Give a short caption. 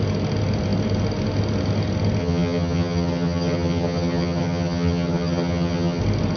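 Steady low machine hum with a faint, even high tone above it and no distinct knocks or cuts standing out.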